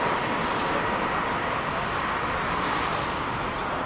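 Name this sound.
jet airliner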